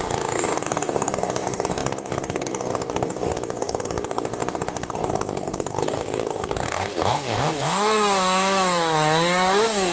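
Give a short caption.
Ported Husqvarna 550 XP Mark II two-stroke chainsaw running at high revs through firewood cuts, its pitch wavering quickly up and down under load.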